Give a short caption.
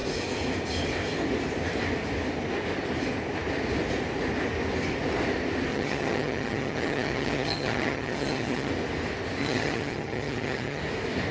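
An R46 New York City subway car running on the track, heard from inside the car: a steady rumble of wheels and rails, with a few sharp clacks along the way and faint high wheel squeal in the later part.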